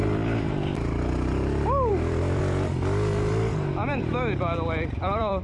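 Dirt bike engine running under way at a fairly steady pitch, riding in third gear. A short rising-and-falling vocal whoop comes about two seconds in, and the rider talks over the engine near the end.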